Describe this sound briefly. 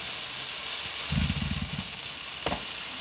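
Fireworks.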